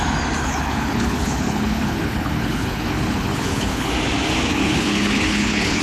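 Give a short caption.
Road traffic on a multi-lane avenue.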